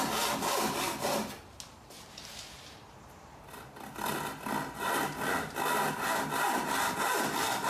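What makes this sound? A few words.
handsaw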